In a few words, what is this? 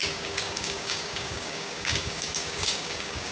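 handling noise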